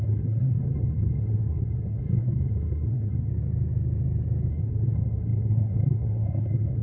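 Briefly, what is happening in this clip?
Car engine running steadily, a low hum heard from inside the cabin.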